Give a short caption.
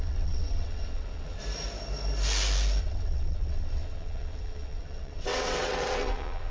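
Coal train pulled by two BNSF EMD SD70ACe diesel locomotives passing, a heavy steady rumble.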